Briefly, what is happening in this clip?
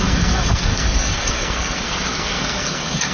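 Stream water running over rocks, with a few light clicks.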